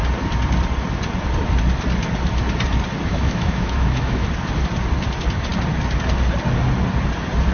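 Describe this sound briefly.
Sped-up track-construction site noise: a steady low rumble with many quick clicks and clanks.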